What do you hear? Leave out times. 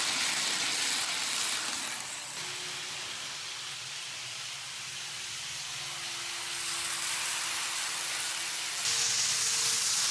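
N-scale model passenger train running on its track: a steady rushing rattle of wheels with a faint motor whine.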